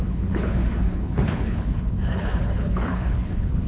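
A woman's hard breathing while she exercises during a high-intensity interval: a run of forceful exhales under a second apart, over a steady low hum.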